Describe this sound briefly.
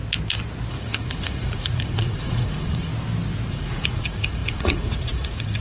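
Small plastic clicks and taps as a toy of snap-together plastic balls is handled and its pieces pulled apart.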